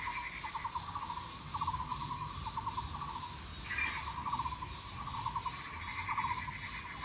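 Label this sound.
animal calls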